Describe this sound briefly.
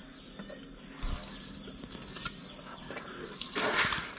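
Hoof knife paring sole tissue away from an abscess in an elephant's foot.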